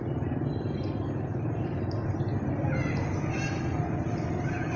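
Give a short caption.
Outdoor ambience.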